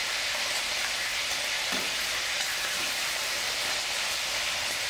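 Pork rib pieces deep-frying in hot oil: a steady, even sizzle as the ribs are browned golden.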